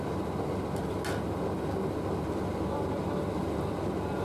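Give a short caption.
Steady low background rumble, even throughout.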